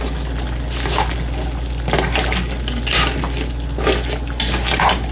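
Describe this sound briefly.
A spoon stirring gumbo filé into a large pot of gumbo.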